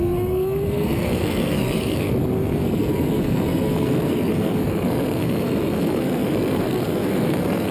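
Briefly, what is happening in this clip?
Twin-turbo iron-block 427 LSX V8 of a drag Corvette at full throttle, heard onboard.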